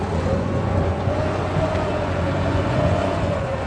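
Massey Ferguson 375 tractor's diesel engine running steadily as it pulls a disc furrowing planter through the soil, with a whine over it that rises a little and eases back.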